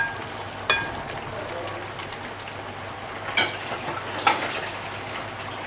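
A wooden spoon knocks twice against a china bowl with short ringing clinks as okra is scraped into the pan, followed by two more knocks a few seconds later. Under it, tomato sauce simmers in the pan with a steady sizzle.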